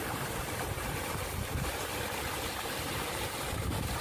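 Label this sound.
ambience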